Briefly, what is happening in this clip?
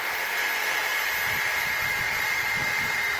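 Corded electric drill spinning a brass wire wheel pressed against hot cast iron, running steadily with a high whine. This is hot brassing, rubbing brass from the wheel onto the heated casting to leave a thin brass layer.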